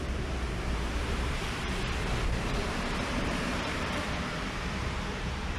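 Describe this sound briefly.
Car-wash brush scrubbing the rain-wet paint of a car body.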